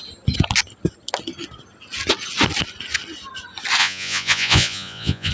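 Razor strokes scraping through fine facial hair, picked up close by a microphone clipped at the ear: a quick, irregular series of short, crisp scrapes.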